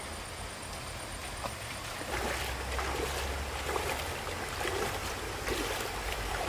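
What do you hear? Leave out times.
Small stream running and trickling.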